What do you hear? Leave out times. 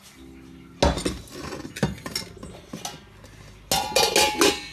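Cookware clattering: a steel spoon and steel lids knocking against an iron kadai and clay pots in a few separate clinks.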